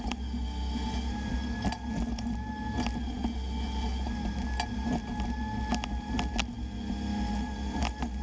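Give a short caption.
Bobcat E10 mini excavator's diesel engine running steadily under load while digging out a palm stump, with a high hydraulic whine that wavers and breaks off and on, and a few sharp knocks.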